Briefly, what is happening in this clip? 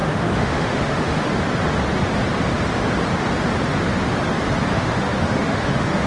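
Water pouring down a stepped stone dam spillway and churning in the pool below: a steady, even rush with no breaks.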